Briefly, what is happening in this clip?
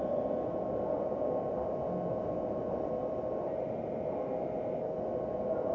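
Indoor swimming-pool hall ambience: a steady hum under the echoing wash of swimmers splashing, with faint distant voices.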